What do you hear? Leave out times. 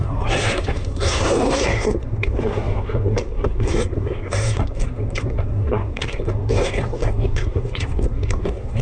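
Close-miked eating of braised beef: wet biting and chewing along with the meat being torn apart by gloved hands, a dense, irregular run of clicks and squelches. A steady low hum runs beneath.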